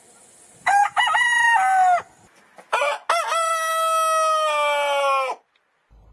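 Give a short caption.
Roosters crowing one after another: about a dozen separate cock-a-doodle-doos from different birds, each a loud pitched call ending in a long held note, with abrupt breaks between crows.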